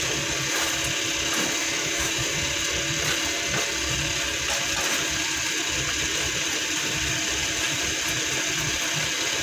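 A wooden spatula stirring and scraping through a thick coconut-milk stew in a nonstick wok, over a steady hiss of the sauce simmering, with a few light ticks now and then.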